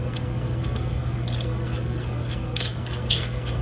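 Small, light metallic clicks and ticks as a steel nut is handled and started by hand onto a bolt on a metal fixture, with a few sharper clicks near the end. A steady low hum runs underneath.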